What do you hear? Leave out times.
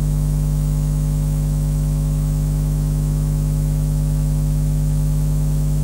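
Steady low electrical hum made of several unchanging tones, with a faint hiss over it: mains hum and noise on an otherwise silent soundtrack, with no sound from the filmed scene.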